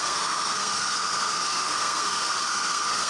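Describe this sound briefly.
Marquart MA-5 Charger biplane in flight, heard from a strut-mounted camera: a steady rushing hiss of wind and engine noise.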